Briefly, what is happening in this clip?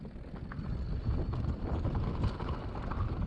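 Wind buffeting the microphone of a handlebar-mounted action camera on a mountain bike riding a dirt trail, with the knobby tires crunching over the dirt and rattles and knocks from the bike over bumps.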